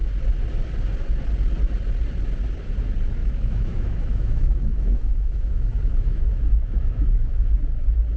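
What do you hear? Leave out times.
Car driving on a wet road, heard from inside: a steady low rumble of engine and tyres.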